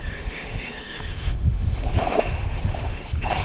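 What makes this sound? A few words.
fish splash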